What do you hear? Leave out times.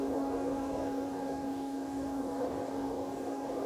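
Singing bowl ringing on one steady low tone with fainter higher overtones.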